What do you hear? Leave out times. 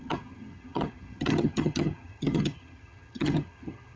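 Computer keyboard typing: about a dozen irregular key presses, some in quick runs of two or three and others spaced apart, as a few words are typed.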